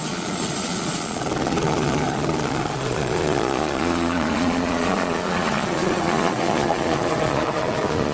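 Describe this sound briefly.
Single-engine light helicopter, its rotor beating steadily as it flies.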